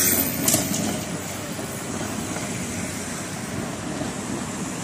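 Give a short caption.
Trams running past on street tracks: a Tatra tram rolls by with a steady running noise of wheels on rails and passing road traffic.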